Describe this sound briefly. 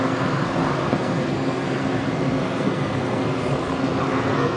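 Steady machine hum with a low drone, like equipment fans or ventilation running.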